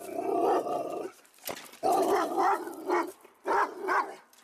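Guard dog barking loudly behind a gate: two drawn-out runs of barking, then two short, sharp barks near the end.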